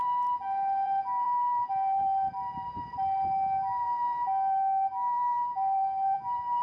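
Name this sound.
ambulance siren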